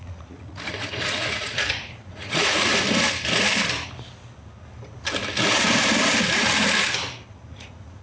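Sewing machine stitching in three short runs, stopping briefly between them while the fabric is turned along a curved seam.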